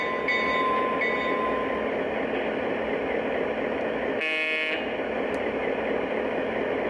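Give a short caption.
Model diesel locomotive sound system on a Lionel EMD SW7.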